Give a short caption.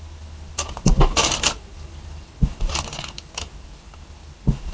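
Plastic spatula scraping buttercream against the rim and sides of a plastic container, with crinkling plastic.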